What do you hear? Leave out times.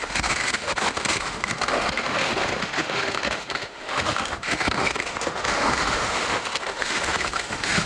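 Crunching, crackling footsteps on rough ground.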